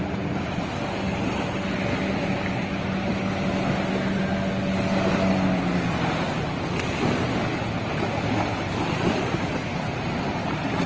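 Small waves washing onto the shore in a steady wash of surf, under the steady hum of a small motorboat's engine, which drops away a little past halfway.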